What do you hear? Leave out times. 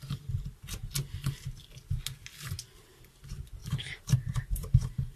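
Glitter slime squished and poked by fingers right at the microphone: irregular sticky clicks and small pops over dull low bumps of handling.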